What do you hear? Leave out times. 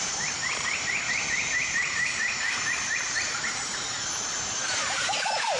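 Nature ambience of birds calling in repeated trills over a steady, fast-pulsing high insect chirr.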